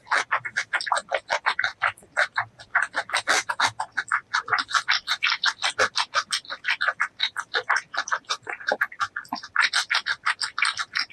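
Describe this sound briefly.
Close-miked chewing of a fresh Vietnamese shrimp spring roll in rice paper: a dense, continuous run of small mouth clicks.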